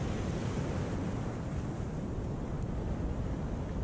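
Surf washing in over the shore, a steady rush of foaming water, with wind buffeting the microphone.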